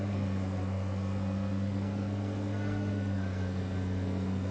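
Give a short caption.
Parking-lot tram's tractor engine running at a steady cruising speed, a constant low hum with overtones.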